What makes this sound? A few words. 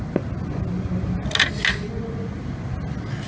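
clicks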